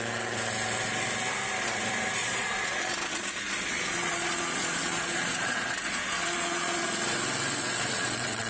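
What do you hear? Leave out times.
Wood lathe spinning a long, slender spindle while a hand-held turning chisel shaves it: a steady hissing cut.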